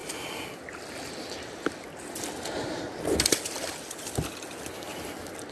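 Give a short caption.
Handling noises aboard an inflatable kayak: scattered knocks and scrapes against the boat over a steady wash of river water, with a few short bird calls.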